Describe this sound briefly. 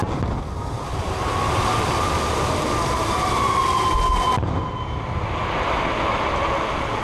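Aerial fireworks shells bursting in the night sky, about nine sharp bangs at uneven intervals over a steady rumble.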